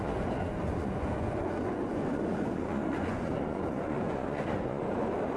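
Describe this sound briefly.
Kintetsu 1810-series electric train running, heard inside motor car Mo 1826.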